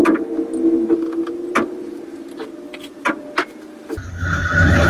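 A few faint, sharp clicks and taps while paint is blobbed onto the canvas. Then, about four seconds in, a rising rush of air and whirring as the string-driven spin-painting machine spins the canvas up to speed.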